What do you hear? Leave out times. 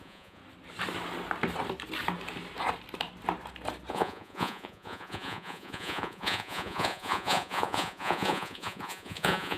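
Cardboard shipping box being torn open by hand: irregular ripping and crackling of cardboard and packing tape.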